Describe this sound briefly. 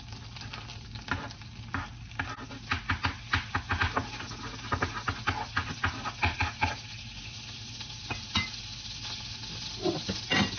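Butter melting and sizzling faintly in a hot pan.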